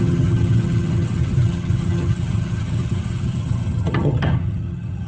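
Glass pan lid set down on a wide pan of simmering rice: two short clinks about four seconds in, over a steady low hum from the stove.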